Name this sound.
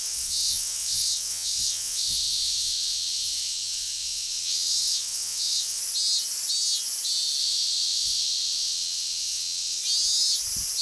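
cicada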